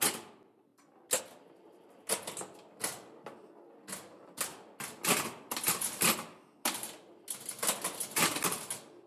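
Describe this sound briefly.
1965 Bally Six Sticks electromechanical pinball machine in play: rapid mechanical clicking and clattering in bursts as the ball scores.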